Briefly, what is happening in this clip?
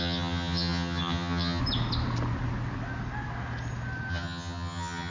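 Roosters crowing and small birds chirping in quick, high notes.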